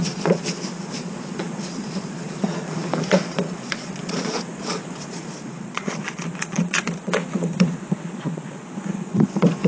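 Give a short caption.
Bar clamps being tightened by hand on a glued-up white oak panel: scattered clicks, ticks and scrapes from the clamp screws, the metal clamp heads and the wood being handled.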